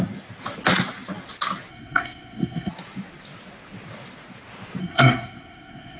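Scattered taps and clicks on a computer keyboard, irregular and light, with one louder knock near the end.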